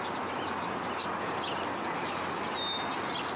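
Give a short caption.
Birds chirping in short, high calls over a steady background noise.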